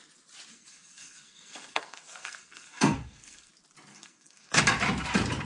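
A single heavy thump about two and a half seconds in, then about a second of loud clattering and rustling near the end: objects being moved or dropped among debris.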